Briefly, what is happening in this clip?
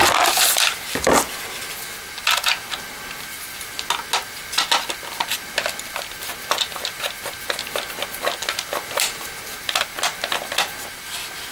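Cardboard packaging rustling and crinkling as a toy RC car is worked free of its display tray, with scattered clicks and taps of plastic.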